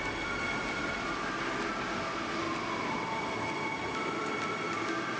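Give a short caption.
HEMU-430X high-speed electric train moving along a station platform.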